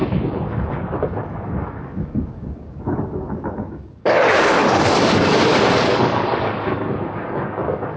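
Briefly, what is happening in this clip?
Thunder.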